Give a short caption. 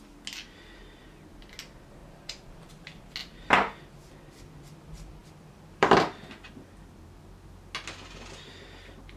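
Small metal parts and tools clicking and clinking as a pedal bearing is worked onto the spindle of a Look Keo pedal.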